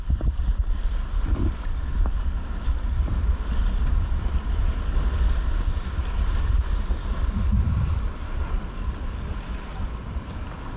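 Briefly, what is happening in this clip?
Whitewater of a river rapid rushing steadily, with wind buffeting a GoPro's microphone.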